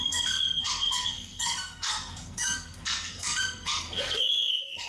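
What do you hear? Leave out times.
Rapid series of sharp clicking and squeaking noises, repeated in runs through the stretch, made by the dodging players so the blindfolded seeker can hear where they are.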